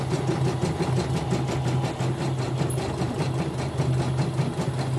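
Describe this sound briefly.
Elnoss portable computerized embroidery machine stitching a design, its needle hammering in a fast, even rhythm over a steady motor hum.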